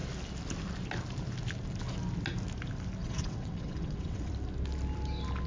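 Shredded vegetables and tempeh sizzling in a pan with freshly added coconut milk, stirred with a spatula. The steady sizzle is broken by scattered clicks and scrapes of the spatula against the pan, the sharpest a little under two and a half seconds in.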